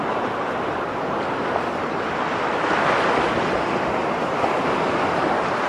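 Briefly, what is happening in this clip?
Sea waves.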